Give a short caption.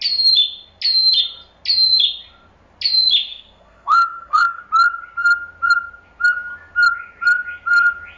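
White-rumped shama singing loudly: sharp, clear notes repeated in quick series, each dropping in pitch.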